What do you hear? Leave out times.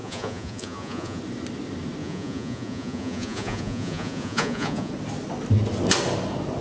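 Schindler elevator's sliding car doors and car at a landing: a steady low hum with scattered clicks and knocks from the door gear.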